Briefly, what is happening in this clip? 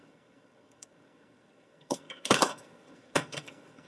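Rubber feet being pressed into the plastic bottom case of an iBook G4, giving scattered short clicks.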